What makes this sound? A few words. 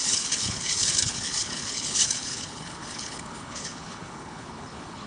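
paper slips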